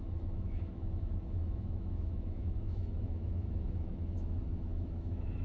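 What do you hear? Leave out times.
Car driving at motorway speed: a steady, loud low rumble of road and engine noise.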